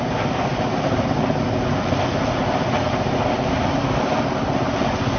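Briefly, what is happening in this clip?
Helicopter hovering overhead with a slung load, its rotor and engine running loudly and steadily.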